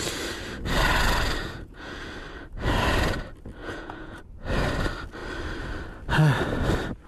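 A person breathing heavily and close to the microphone: a series of deep, audible breaths in and out, about one a second, with a short voiced grunt near the end.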